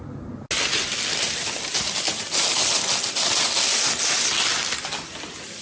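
Thin plastic carrier bag rustling and crinkling as plastic takeout containers are lifted out of it, starting abruptly about three-quarters of half a second in after a low room hum.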